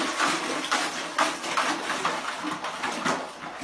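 A husky pawing and nosing inside a red plastic bucket on a tile floor: irregular knocks and scrapes of plastic.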